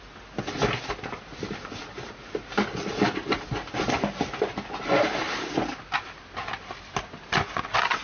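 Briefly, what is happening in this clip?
Cardboard and plastic blister-card packs of die-cast toy cars being handled in a cardboard case: an irregular run of clicks, taps and rustling scrapes.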